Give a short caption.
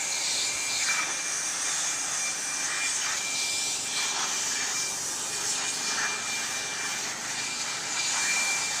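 Handheld electric air blower running steadily at full speed, a loud rush of air with a high motor whine that dips briefly in pitch a few times. The air is being blown over a photocopier's paper-feed roller assembly.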